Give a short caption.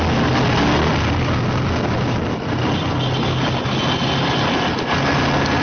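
Yamaha R15 sport motorcycle's single-cylinder engine running steadily at cruising speed, with loud wind rush over the microphone.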